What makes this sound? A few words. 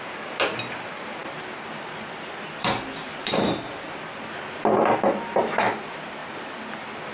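cylinder head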